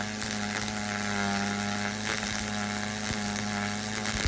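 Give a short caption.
Pulse MIG welding arc of a YesWelder YWM 211P running a bead on aluminum at 88 amps and 16.5 volts, with 5356 wire under 100% argon.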